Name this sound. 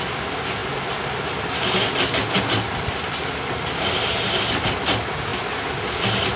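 machinery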